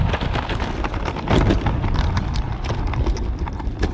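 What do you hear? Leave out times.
Low rumble of wind on the microphone of a moving body-worn camera, with many irregular clicks and knocks.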